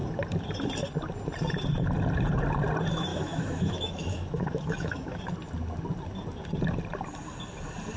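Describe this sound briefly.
Underwater bubbling from scuba divers' exhalations through their regulators.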